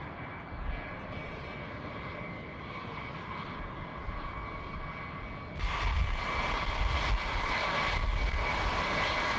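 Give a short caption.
Air Force One, a Boeing VC-137C, with its four turbofan engines whining steadily over a low rumble as the jet taxis.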